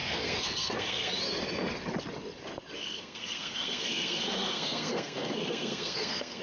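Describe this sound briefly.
Two electric radio-controlled monster trucks launching and racing over a dirt course.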